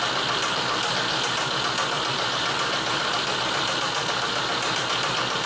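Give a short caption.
Milling machine running a fly cutter through a light cut along the edge of a quarter-inch steel part, a steady machining noise with a rapid regular pulse.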